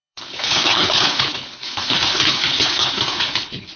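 A flexible corrugated plastic hose being swished and dragged across a vinyl floor, a loud rattling, scraping rush with many quick clicks, starting a moment in and dying away near the end.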